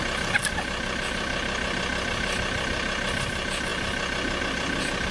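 Vehicle engine idling steadily, a constant low rumble with a few steady tones on top.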